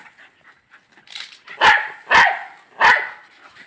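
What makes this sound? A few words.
dog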